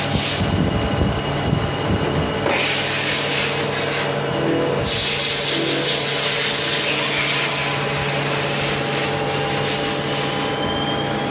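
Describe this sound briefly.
Hardinge Conquest T42 CNC lathe running under program.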